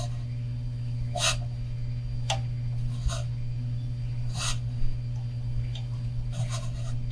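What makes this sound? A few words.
thread wrapping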